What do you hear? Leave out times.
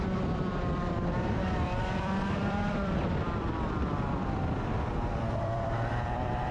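125cc two-stroke kart engine heard onboard, revving hard and dropping back again and again as the kart accelerates and brakes through the corners, its pitch rising and falling.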